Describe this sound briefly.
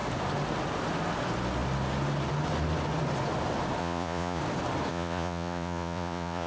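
Steady hiss of outdoor street ambience.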